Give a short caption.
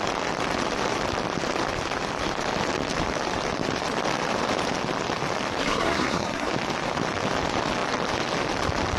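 Steady rain pattering on an umbrella overhead and on the wet ground around it, with a few sharper single ticks.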